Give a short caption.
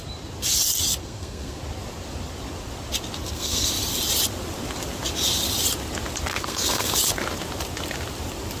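Knife edge being drawn across 800-grit sandpaper in single strokes.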